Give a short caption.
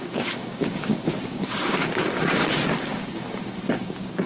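A puppy rustling about with a comforter: scattered soft clicks, taps and patches of rustling.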